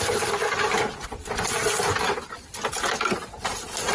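A gloved hand rummaging among charred sticks in a hole in a clay wall, with irregular scraping, rustling and small clicks as the pieces shift.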